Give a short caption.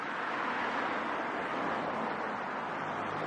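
Steady street traffic: cars and SUVs driving past one after another.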